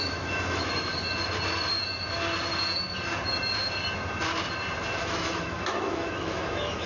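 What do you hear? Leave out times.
A CN freight train rolling past close by, with a steady low rumble and high, steady wheel squeal.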